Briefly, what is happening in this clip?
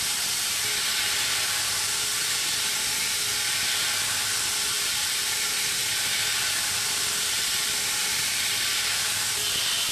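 Tongtai SH-5000P horizontal machining center milling an aluminium block: a steady hiss with a faint high whine from the spindle and cut, the tone shifting a few times as the cut changes.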